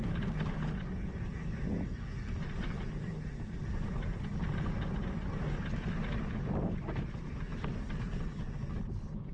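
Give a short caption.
Mountain bike riding fast down a dirt singletrack: a steady rumble of knobby tyres on the trail and wind buffeting the microphone, with scattered knocks and rattles from the bike over bumps.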